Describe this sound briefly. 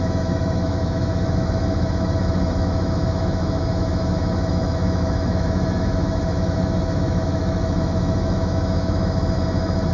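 News helicopter's engine and rotor noise heard inside the cabin through the reporter's open microphone: a steady low drone with a constant whine over it.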